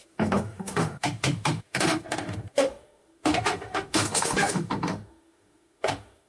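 A kitchen utensil knocking and clinking against containers while frozen lime zest is broken off and added to a jar: a quick, uneven run of knocks for about five seconds, then a single knock.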